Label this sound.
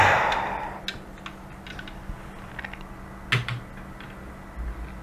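breathing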